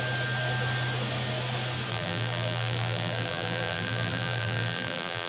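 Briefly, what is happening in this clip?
3-axis CNC milling machine cutting a workpiece with an end mill under flood coolant: a steady machine hum mixed with the hiss of the coolant spray.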